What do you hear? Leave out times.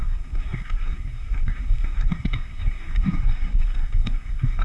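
A dog tracking through grass, heard from a camera on its own harness: an uneven run of soft low thumps from its footfalls, sniffing and body movement, with a few sharp clicks.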